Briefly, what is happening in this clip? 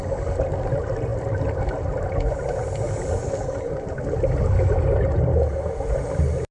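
Underwater sound of scuba divers breathing through their regulators.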